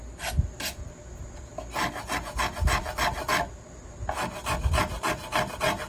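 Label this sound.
hand plane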